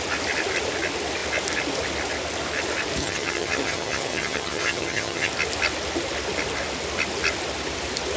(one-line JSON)
{"title": "Walking Holme Duck Flap", "date": "2011-04-20 13:28:00", "description": "Home of the Ducks.", "latitude": "53.57", "longitude": "-1.78", "altitude": "152", "timezone": "Europe/London"}